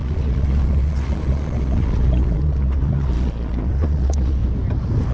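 Boat engine running with a steady low rumble, with wind buffeting the microphone.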